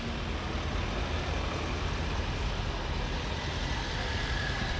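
Steady outdoor street noise: a continuous low rumble and hiss of road traffic. It changes abruptly about four and a half seconds in, just before a man starts talking.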